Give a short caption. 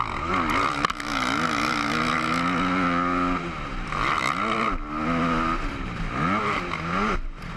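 Yamaha YZ250F's four-stroke single-cylinder engine revving up and dropping back again and again under racing throttle, heard close up from a camera on the bike, with wind noise and rattles over the rough track.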